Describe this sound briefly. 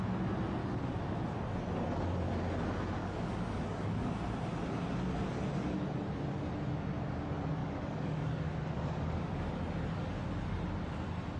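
A large engine running steadily, a constant low hum under a noisy wash that stays level throughout.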